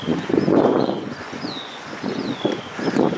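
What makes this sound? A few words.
bird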